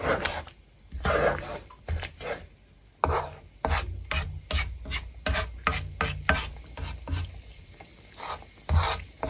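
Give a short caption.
Cooking utensil scraping against the pan as banana blossom simmered in coconut milk is stirred, the sauce cooked down nearly dry.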